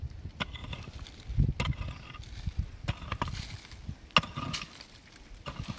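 Irregular sharp knocks, about six spread over several seconds, the loudest about halfway through. Low scuffling and handling noise runs between them.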